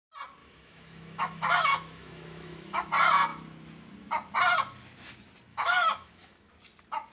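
Chicken calling over and over: a short note followed by a longer squawk, repeated about every second and a half.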